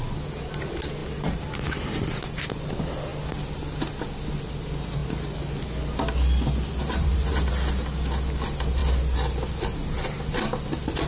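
Scattered light clicks and taps of a screwdriver and a small TV speaker's metal frame against the TV's plastic rear cabinet as the speaker is screwed into place, with a few sharper clicks near the end.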